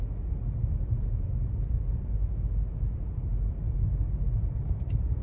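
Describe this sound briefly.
Steady low road and engine rumble heard from inside a moving car's cabin.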